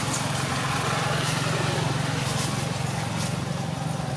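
A motor running steadily with a low hum and a hiss over it, and one sharp click near the end.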